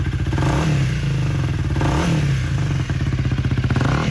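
Honda Rebel 250's single-cylinder engine running through a Trick Star slip-on muffler, blipped by hand three times: each rev climbs briefly and drops back to idle.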